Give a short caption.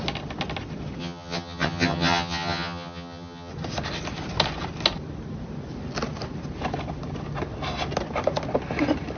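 A milk carton and a strip of corrugated cardboard handled by hand: the cardboard is rolled up tight and the carton's paperboard is folded and pressed. The result is irregular crinkling, scraping and tapping with short pauses between.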